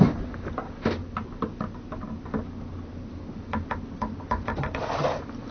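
Teaspoon stirring coffee in a ceramic mug: faint, irregular light clinks of the spoon against the mug.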